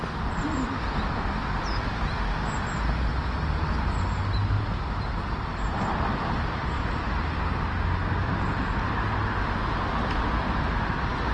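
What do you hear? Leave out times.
Steady city road traffic: a continuous rumble of passing cars and engines with a low hum underneath.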